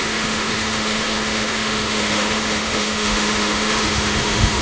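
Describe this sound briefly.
Worx WG368E 40V cordless electric chainsaw with a 14-inch bar, cutting branches.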